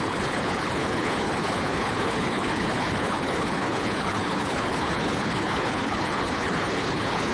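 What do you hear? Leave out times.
Steady, loud rushing of the Iguaçu Falls: heavy water pouring over the cliffs and crashing into the river, an even noise that never lets up.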